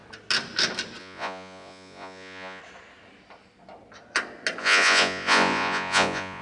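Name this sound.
hex key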